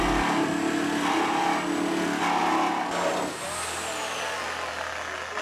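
Corded reciprocating saw with a Sabrecut Extreme blade cutting through a car's steel B-pillar: a loud, steady rasping saw noise. About three seconds in, the cutting noise drops away and a quieter sound carries on.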